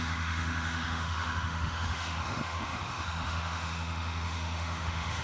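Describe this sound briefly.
A paramotor's engine and propeller run at low power under gusty wind buffeting the microphone.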